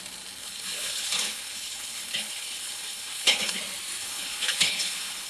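Beef skewers sizzling on a grill grate over hot charcoal. Metal tongs clink several times against the steel skewers and grate as the skewers are turned.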